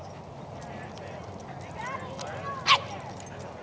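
Two dogs, an Australian shepherd and a boxer, at rough play; one gives a single short, sharp bark about three seconds in.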